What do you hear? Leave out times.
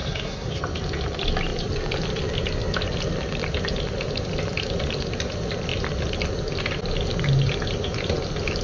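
Plantain puff puff dough balls deep-frying in hot oil in a metal frying pan: a steady sizzle full of small pops and crackles.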